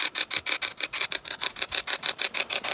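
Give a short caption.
Ghost box.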